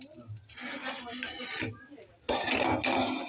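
Handling sounds of a tawa and a ceramic plate clinking and rubbing as a stuffed kulcha is lifted off the griddle onto the plate. A louder, rougher stretch lasts about a second, past the middle.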